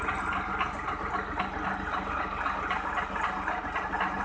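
Ghazi 65 hp tractor's diesel engine running steadily under load, turning a sugarcane crusher through its PTO driveshaft, with the rattle and clicking of the crusher's gears and rollers over it.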